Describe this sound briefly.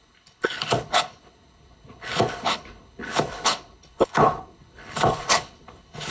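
Kitchen knife cutting vegetables into strips on a plastic cutting board.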